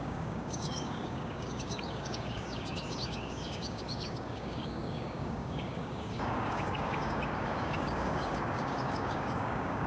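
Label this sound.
birds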